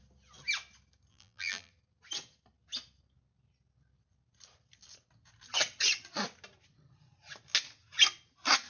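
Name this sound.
tape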